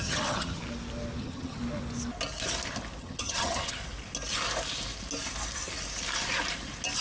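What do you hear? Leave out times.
Metal spatula stirring duck meat and fried potatoes in a kadai, with irregular scrapes and knocks against the pan over the sizzle of the meat frying in oil.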